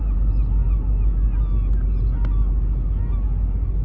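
A flock of birds giving many short, scattered calls over a steady low rumble, with two sharp clicks about two seconds in.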